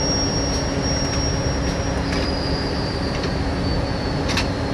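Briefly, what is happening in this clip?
Loud, steady aircraft ground-equipment noise on the apron.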